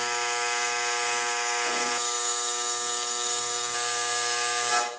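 AC TIG welding arc on thin aluminum sheet: a loud, steady electric buzz that starts abruptly and dies away about five seconds in, as one tack weld joins the aluminum kayak hull panels.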